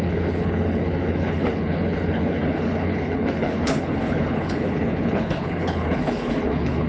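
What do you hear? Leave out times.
KiHa 54 diesel railcar under way, heard from inside its rear driver's cab: a steady low diesel engine drone with the rumble of the wheels on the track.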